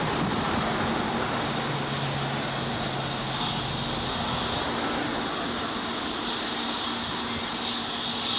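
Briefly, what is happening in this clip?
Airbus A320neo's Pratt & Whitney PW1100G geared turbofans at takeoff power as the airliner lifts off and climbs away: a loud, steady jet roar with a deep rumble underneath and a faint steady whine above it.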